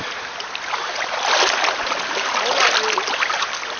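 Flowing river water, with a few brief splashing sounds.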